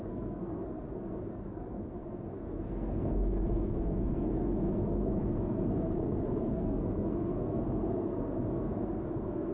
Biville, France - Blockhaus, Biville
Waves recorded inside a tube in a blockhaus at Bivalve. Zoom H6 and "canon" Neumann